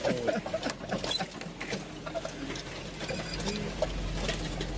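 Toyota Tacoma pickup crawling over a rough forest trail: irregular clicks, rattles and short squeaks from the truck's body and cab, over a low engine rumble that swells in the second half.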